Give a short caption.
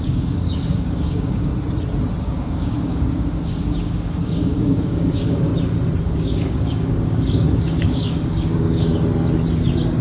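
Small birds chirping again and again over a steady low outdoor rumble.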